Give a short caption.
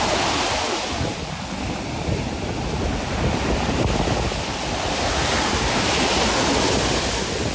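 Ocean surf breaking on a sandy beach.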